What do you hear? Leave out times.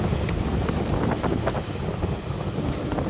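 Wind rumbling on the microphone, with the engine of a Sea-Doo 3D jet ski running at speed some way off across choppy water, with scattered short crackles.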